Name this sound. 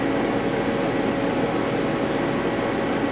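room ambience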